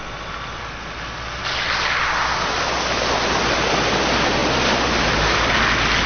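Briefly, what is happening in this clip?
Ford Ranger Raptor towing a camper trailer driving along a wet dirt track toward and past, engine and tyre noise growing louder.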